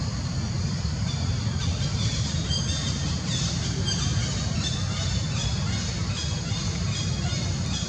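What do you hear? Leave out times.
Forest ambience: a steady high-pitched insect drone over a low rumble.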